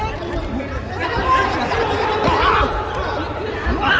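Voices calling out and talking in a large, echoing hall, with no clear words.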